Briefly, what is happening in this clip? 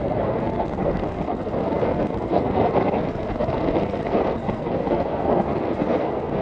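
Wind buffeting the rider's camera microphone as the horse gallops across grass at about 18 mph, a steady low rushing noise.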